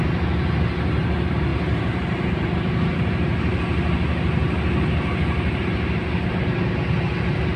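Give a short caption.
Steady low drone of a marine diesel engine, running evenly without change, with a constant hum.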